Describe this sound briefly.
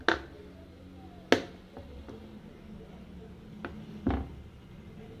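Kitchen knife pressed down through a slab of homemade paneer, its blade knocking against the tray beneath.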